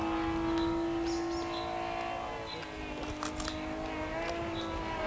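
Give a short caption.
Engine and propeller of a large radio-controlled model aircraft droning steadily in flight.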